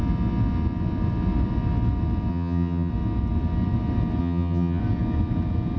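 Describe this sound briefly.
Cabin sound of a Boeing 737-900ER's CFM56-7B turbofan engines running steadily as the airliner rolls along the ground: a loud, even rumble with several steady whining tones above it.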